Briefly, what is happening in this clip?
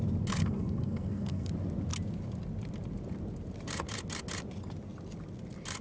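In-car road noise from a moving car.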